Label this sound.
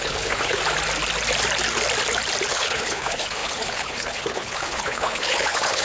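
water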